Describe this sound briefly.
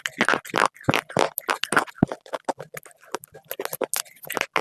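Close-miked crunching and chewing of hard, chalky slate pencils and shale stone pieces: rapid crisp cracks in bursts, separated by a few short pauses.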